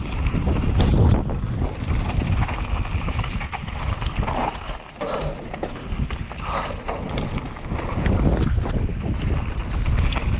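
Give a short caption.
Mountain bike descending a dusty dirt trail at speed: wind buffeting the microphone and tyres rumbling over dirt and stones, with frequent clicks and rattles from the bike.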